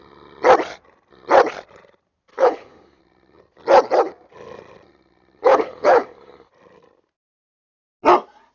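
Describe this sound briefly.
Angry dog barking.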